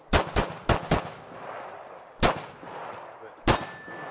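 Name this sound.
pistol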